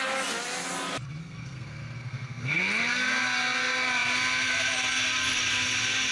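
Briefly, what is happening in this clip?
Ski-Doo snowmobile engine revving up and down. After a cut, a sled idles low.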